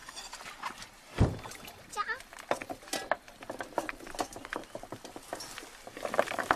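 Clams clattering onto the wooden deck of a boat as a plastic basket of them is tipped out, the clatter heaviest shortly before the end. A single heavy knock about one and a half seconds in.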